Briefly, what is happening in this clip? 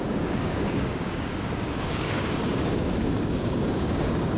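Rough ocean surf breaking and washing up a sandy beach in a steady rush, with wind buffeting the microphone.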